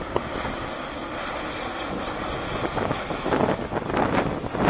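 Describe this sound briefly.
Jet noise from a Boeing 737 airliner's twin turbofan engines as it passes overhead on final approach with its gear down.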